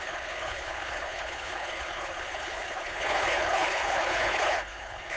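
Steady hiss of static. About two-thirds of the way through it grows louder for a second and a half, then cuts off suddenly, leaving a fainter hiss.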